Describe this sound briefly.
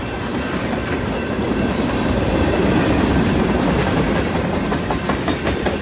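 Freight train's tank cars and covered hoppers rolling past at close range: a steady rumble of steel wheels on rail, swelling and easing as the cars go by, with wheels clicking over rail joints and a few sharper clanks.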